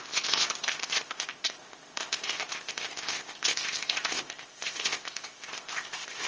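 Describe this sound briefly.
Clear plastic bags holding model-kit runners crinkling and crackling as they are handled, in irregular bursts with short pauses between.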